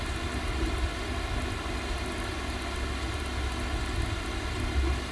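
Steady hiss over a low rumble, with a faint steady hum: the background noise of an open microphone, with no speech.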